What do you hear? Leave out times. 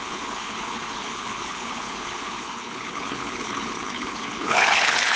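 Gyoza steam-frying in water and oil in a nonstick pan.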